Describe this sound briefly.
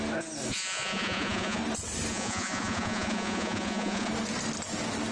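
Vertical form-fill-seal bagging machine running: a steady hum under a dense noisy clatter, broken by a few abrupt cuts in the sound.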